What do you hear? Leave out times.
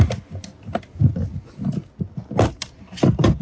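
Hard plastic trim clicking and knocking as the hood release handle and its footwell trim are unscrewed and worked loose by hand, with rustling of handling between the clicks.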